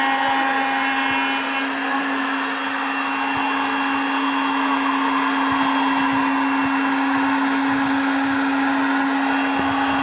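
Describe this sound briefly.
Handheld electric trim router running at a steady speed while its bit carves a relief pattern into a wooden board: a constant motor hum with the noise of the bit cutting wood.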